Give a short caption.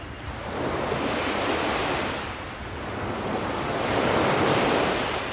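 Ocean surf washing onto a shore, starting suddenly.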